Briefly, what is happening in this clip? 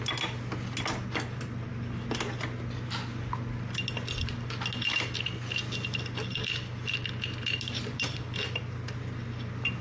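Irregular light metal clinks and taps as the cylinder of a Honda TRX450R engine is worked down over the piston and rings, in clusters, over a steady low hum.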